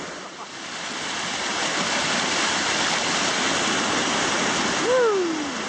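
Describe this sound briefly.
Whitewater rapids rushing steadily around inflatable kayaks.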